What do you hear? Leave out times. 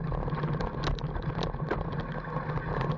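Riding noise from a fat bike rolling over packed snow, heard through a camera mounted right beside the wide tyre: a loud, steady low drone with frequent clicks and rattles.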